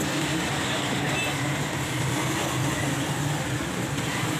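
Steady low rumble of background road traffic, with faint voices.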